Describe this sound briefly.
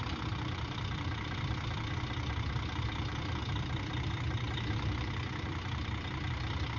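Mercedes-Benz O-400RSD coach's diesel engine idling steadily, a deep even drone.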